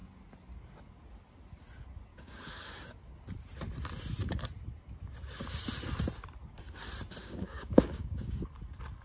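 Utility knife scraping and slicing at a taped cardboard box in several strokes, with a sharp click about seven and a half seconds in.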